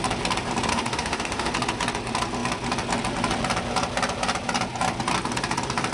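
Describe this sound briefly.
Trophy Truck's race engine idling loudly and steadily, with a rapid, rough pulsing beat and no revving.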